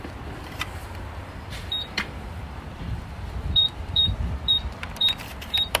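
Gas pump payment keypad beeping as its buttons are pressed: one short high beep about one and a half seconds in, then five more about half a second apart, with small button clicks among them.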